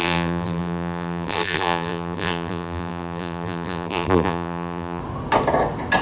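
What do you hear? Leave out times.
Metal nuts and hand tools clinking and tapping as parts are handled on a motorcycle's fork: a handful of sharp, irregularly spaced clinks.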